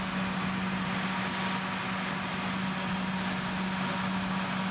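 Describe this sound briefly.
John Deere 7450 self-propelled forage harvester chopping maize and blowing it into a trailer, its engine and chopping gear running at a steady drone with a constant low tone. The John Deere 7930 tractor pulling the trailer alongside runs with it.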